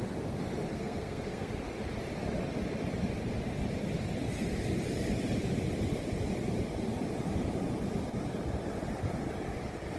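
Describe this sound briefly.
Ocean surf breaking and washing up the beach, with wind rumbling steadily on the microphone.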